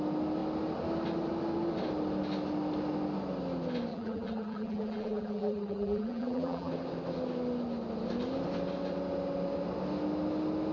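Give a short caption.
Optare Solo bus engine and drivetrain heard from inside the saloon.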